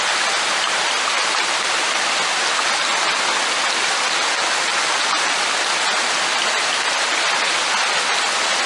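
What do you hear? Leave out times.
Steady light rain falling, with scattered ticks of individual drops.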